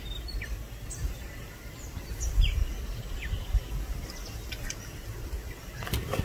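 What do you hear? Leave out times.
A bird calling in three runs of fast, evenly repeated high notes, the first run the longest, over a low rumble.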